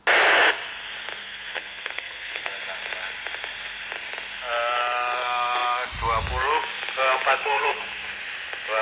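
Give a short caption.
A distant station's voice comes through the loudspeaker of a handheld VHF transceiver, thin and buried in steady hiss.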